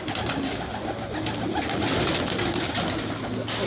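A large flock of domestic pigeons cooing together in an overlapping, continuous chorus, with scattered short clicks among them.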